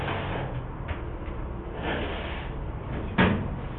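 Classroom room noise: two brief soft rustles and a single sharp knock near the end, like something set down or a drawer or door shutting.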